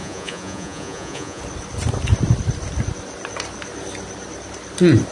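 Steady high-pitched insect chirring, with faint clicks of chopsticks against dishes. A low murmur of voices comes about one and a half seconds in, and a short falling vocal sound about four and a half seconds in.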